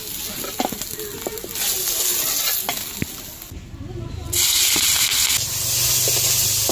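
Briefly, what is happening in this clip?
Pieces of fish sizzling as they fry in hot oil in an iron karahi, turned with a metal spatula that clicks and scrapes against the pan.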